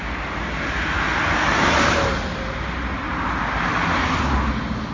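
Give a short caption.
Steady road traffic noise, with two vehicles passing close by.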